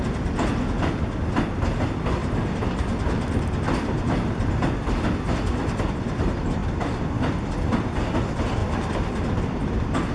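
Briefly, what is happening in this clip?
R62A subway train pulling into the station and running past, with a steady loud rumble and repeated sharp clacks of its wheels over the rail joints.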